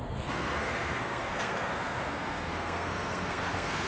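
Low in-car road rumble, then about half a second in a steady wash of city traffic noise: engines and tyres on a busy road.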